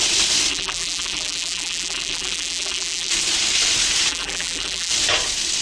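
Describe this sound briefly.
Spaghetti sizzling in a frying pan over a gas burner as it is tossed and stirred with chopsticks.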